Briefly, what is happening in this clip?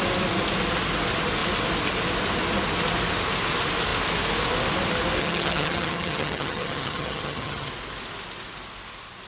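Steady hiss of noise like rain.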